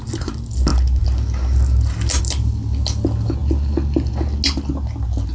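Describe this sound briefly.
Close-miked chewing and biting of sauce-covered barbecue pork ribs, with wet mouth smacks and clicks scattered throughout.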